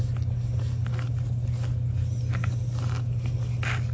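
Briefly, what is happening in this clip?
Week-old French bulldog puppies suckling at their mother: a steady run of small sucking and smacking clicks over a steady low hum.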